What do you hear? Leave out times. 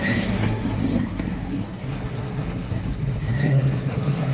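A car engine idling steadily close by, amid background voices.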